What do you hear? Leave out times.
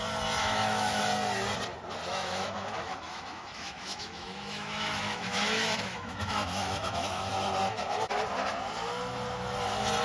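Drift cars sliding sideways on asphalt: their engines rev up and down in repeated swells while the tyres squeal and skid.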